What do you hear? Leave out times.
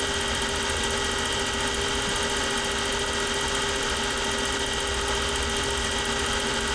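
Steady electrical hum with an even hiss and a few fixed high tones that never change, with no sound from the filmed scene.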